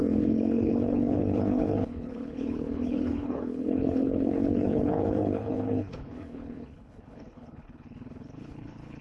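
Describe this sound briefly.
2011 Sherco 3.0i F enduro motorcycle's single-cylinder four-stroke engine running on a dirt trail, its note changing with the throttle.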